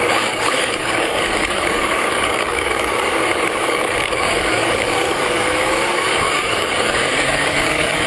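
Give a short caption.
HPI Mini Trophy RC truck heard from on board while driving fast on asphalt. Its VXL-3s brushless electric motor whines, rising and falling in pitch with the throttle, over gear and tyre noise.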